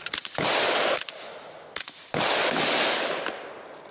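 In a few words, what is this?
pistol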